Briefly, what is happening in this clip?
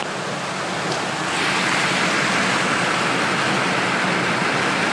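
Muddy storm runoff rushing through a concrete flood-control channel and over a weir: a steady roar of water.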